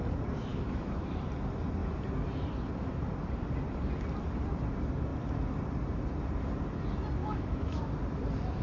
Dnieper river, Dnipro, Ukraine - Dnieper river [Dnipro]